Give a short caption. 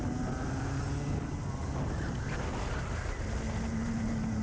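Racing kart's engine heard onboard at racing speed.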